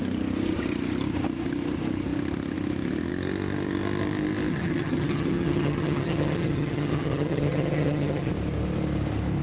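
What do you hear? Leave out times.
ATV (quad bike) engines running at a slow, steady riding pace over a rough trail.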